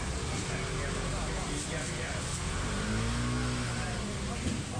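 A motor scooter engine passing close by, its pitch rising and then falling about halfway through.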